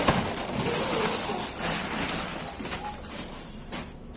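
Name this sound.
plastic bag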